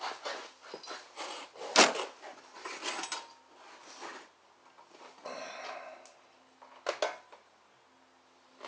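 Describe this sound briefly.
Tools and metal parts clinking, knocking and scraping as a man works by hand on a Harley-Davidson Dyna motorcycle, fitting a new battery.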